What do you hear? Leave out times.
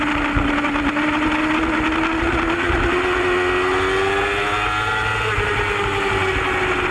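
Superbike's engine at racing speed, heard from a camera mounted on the bike, its pitch climbing and falling slowly as the throttle is worked through the corners, with two sharp breaks in the note in the latter part as the rider shifts or rolls off.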